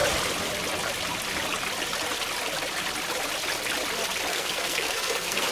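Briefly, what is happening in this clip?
Water from a stone garden fountain trickling and splashing steadily as thin streams fall from the basin rim and a clay spout into the pool below.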